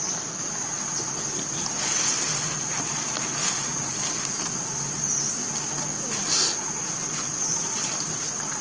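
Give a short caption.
Steady high-pitched insect drone, with a few brief clicks and rustles now and then.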